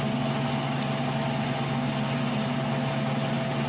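Steady low hum made of several constant tones, with an even hiss over it: the background noise of the recording.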